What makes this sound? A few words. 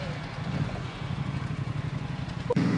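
tractor engine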